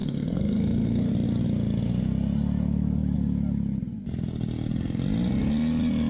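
Large RC model aircraft's engine running loud, its pitch dropping and climbing back as the throttle is worked: once just at the start and again about four seconds in.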